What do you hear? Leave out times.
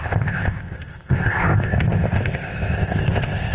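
Remote-control John Deere model tractor running along a rough driveway: its small electric drive motor and gearbox give a steady whine while the wheels and body rattle over the gravel.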